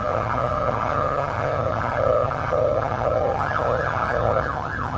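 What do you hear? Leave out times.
Emergency vehicle sirens sounding, several tones overlapping and pulsing.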